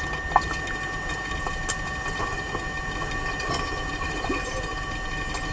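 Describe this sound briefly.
Underwater pool ambience heard through a submerged camera.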